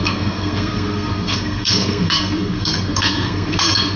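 Cutlery clinking against plates and glassware at a dinner table, several short sharp clinks mostly in the second half, over a steady low background hum.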